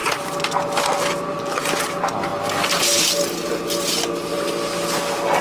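Construction machinery running with a steady hum, overlaid by repeated sharp knocks and crunching.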